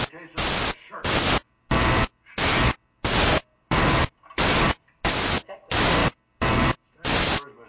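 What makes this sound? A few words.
static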